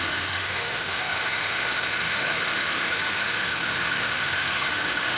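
Angle grinder in a chop-saw stand running steadily, its cut-off disc grinding through a steel threaded rod, with a constant whine over the motor hum.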